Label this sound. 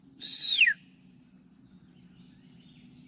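raptor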